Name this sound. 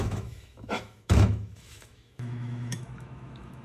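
frying pan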